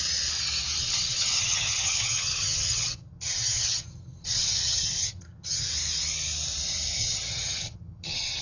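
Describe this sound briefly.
Aerosol can of spray rubber coating hissing in long bursts, broken by several short pauses as the nozzle is released and pressed again.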